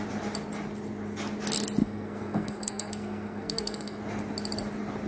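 Spinning reel's drag clicker ratcheting as the spool is turned by hand: several short runs of rapid, fine metallic clicks with pauses between them.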